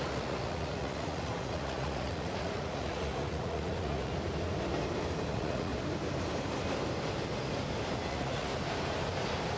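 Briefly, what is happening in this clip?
Autorack cars of a freight train rolling past, a steady loud rumble of steel wheels on the rails.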